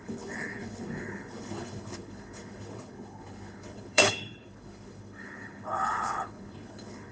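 Wooden spatula stirring a thick masala paste in an aluminium kadai, with one sharp metallic knock against the pan about three and a half seconds in. A short harsh call of about half a second sounds about five and a half seconds in.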